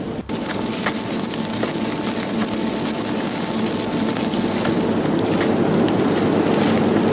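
Meat sizzling and crackling over a disposable barbecue. The sound starts suddenly about half a second in.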